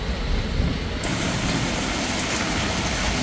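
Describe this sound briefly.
Rain and gusting wind of a thunderstorm, the wind buffeting the microphone with an uneven low rumble.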